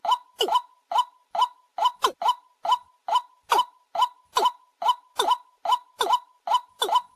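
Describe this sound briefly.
Lure recording of a paddy-field rail calling.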